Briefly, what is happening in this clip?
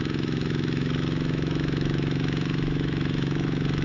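Single-cylinder Kubota diesel engine of a two-wheel walking tractor running steadily under load as it hauls a loaded trailer through deep mud.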